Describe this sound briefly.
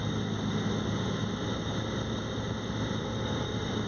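Engine drone and road noise heard from inside a moving vehicle, steady throughout.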